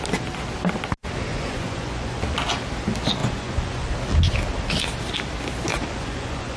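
Scattered small clicks, taps and scrapes from a palette knife and plastic acrylic paint bottles being handled, with a soft thump about four and a half seconds in. The sound cuts out completely for a split second just after half a second in.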